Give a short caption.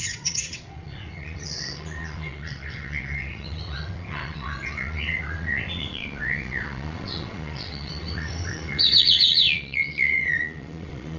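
Orange-headed thrush (Geokichla citrina) singing.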